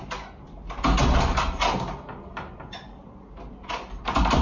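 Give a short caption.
Wooden door being handled and pulled shut.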